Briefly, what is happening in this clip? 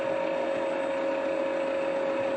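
Radio-control Yak-12 model running on the bench: its sound module plays a simulated aircraft engine over the whir of the electric motor and spinning propeller.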